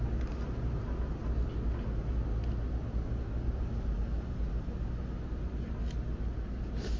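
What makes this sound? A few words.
machinery hum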